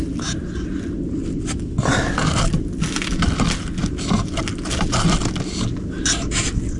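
Scattered small scrapes, crunches and clicks of a bricklayer moving about on gritty, rubble-strewn ground, over a steady low rumble.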